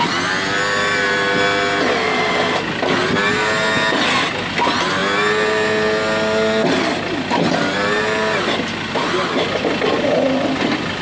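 BOSS Sport Duty snow plough's electric hydraulic pump whining in a series of runs of one to three seconds as the blade is raised, lowered and swung from side to side. Sharp clunks come as runs start and stop.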